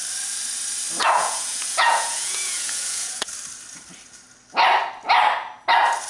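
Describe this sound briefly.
Shih Tzu puppy yapping in short, high-pitched barks at a small electric RC toy helicopter, whose rotor motor gives a steady high whine.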